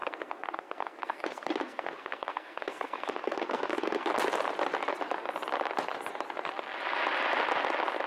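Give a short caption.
Fireworks display: aerial shells bursting in a fast, continuous barrage of bangs and crackles.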